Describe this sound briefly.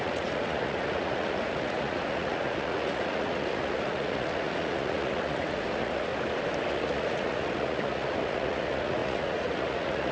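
Small river's water rushing, a loud, even, unbroken rush of flowing water.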